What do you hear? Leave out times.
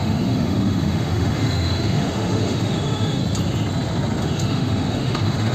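Steady din of road traffic.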